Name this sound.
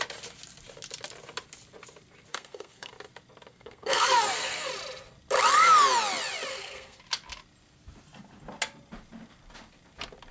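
blender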